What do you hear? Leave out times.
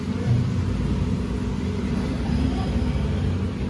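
Steady low mechanical hum and rumble.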